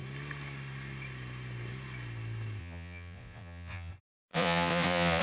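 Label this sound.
off-road vehicle engine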